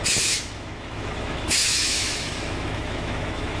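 Compressed air hissing from the truck's air-suspension valves in two bursts, a short one near the start and a longer one about two seconds in that fades away, as the ride height is adjusted. A steady low engine rumble runs underneath.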